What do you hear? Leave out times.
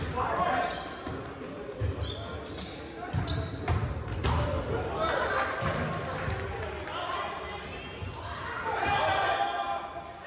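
Indoor volleyball play in a reverberant gymnasium: players call out and shout while the ball is struck and bounces on the hard floor several times, with sharp smacks that ring in the hall.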